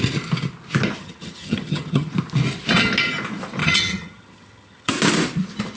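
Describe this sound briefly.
A manual tire changer's steel bar clanking and scraping against a steel wheel rim and the changer's centre post as a riding-mower tire's bead is pried off: a run of irregular metallic knocks and clinks, a short pause.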